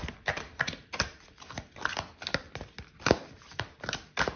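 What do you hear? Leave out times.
A deck of oracle cards being shuffled by hand.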